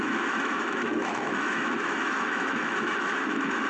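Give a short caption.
Steady rushing noise of storm wind and heavy rain, heard played back through the security camera's audio.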